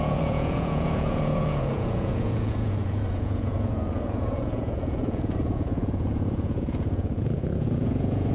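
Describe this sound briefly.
Honda 400EX sport quad's single-cylinder four-stroke engine running while riding, its engine speed rising and falling repeatedly with the throttle.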